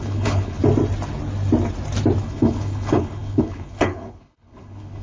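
Vegetables for pav bhaji being mashed in a metal kadhai with a perforated hand masher: soft, squelchy knocks each time the masher is pressed into the thick bhaji, about two a second. The strokes stop about four seconds in.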